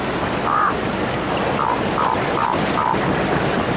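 Elk cows calling faintly: one short chirp a little before a second in, then four more short chirps in a quick series.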